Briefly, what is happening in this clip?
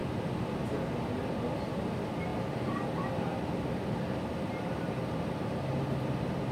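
Gillig BRT clean-diesel transit bus heard from inside the cabin while under way: steady engine and road noise.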